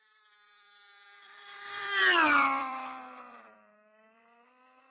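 A drawn-out man's wail, edited to sweep past like a Formula 1 car. It swells in volume, drops sharply in pitch at its loudest about two seconds in, and then fades away.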